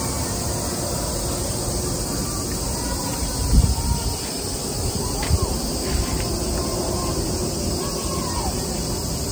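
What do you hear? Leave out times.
Cicadas buzzing in a steady, high-pitched chorus.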